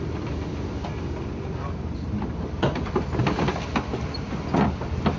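Steady low rumble of a ship under way. From about halfway through comes a series of sharp knocks and clatters.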